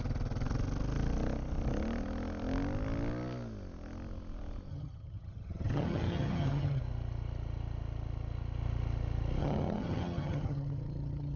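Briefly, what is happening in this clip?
Dirt bike engine revving as it is ridden through soft sand. The pitch climbs and drops several times as the throttle opens and gears change.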